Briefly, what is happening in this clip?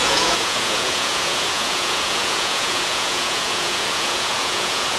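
Steady rushing of a cruise ship's churning wake water.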